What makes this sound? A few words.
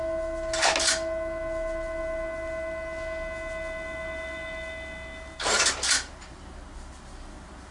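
clicks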